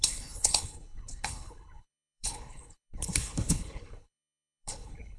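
Computer keyboard keystrokes and mouse clicks: a few short, sharp clicks in small clusters, with dead silence between them.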